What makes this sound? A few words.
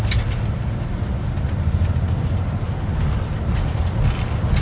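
vehicle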